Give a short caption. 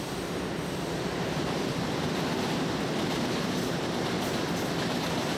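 São Paulo Metro K-fleet train pulling away after its doors close.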